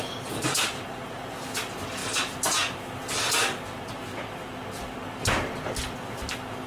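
Kitchen handling clatter: a scattering of sharp knocks and clacks, about half a dozen, as things are picked up and set down and a cupboard is worked, over a steady low hum.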